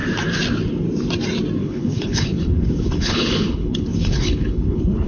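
Topps baseball cards being flipped through by hand: faint light clicks and the soft slide of card stock as cards are moved from the front of the stack to the back, over a low steady hum.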